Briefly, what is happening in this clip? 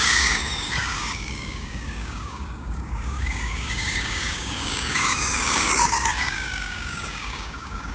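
Electric RC car (WLtoys A959B) being driven on a rough surface.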